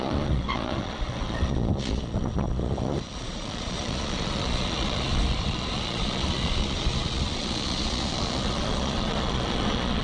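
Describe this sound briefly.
Heavy diesel truck engine running steadily.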